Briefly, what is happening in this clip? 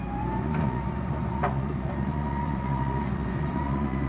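Diesel engine of a front-end wheel loader running under work, a low steady hum with a high whine that wavers up and down.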